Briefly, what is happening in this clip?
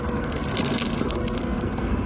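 A small cardboard bubble-gum box being opened and handled.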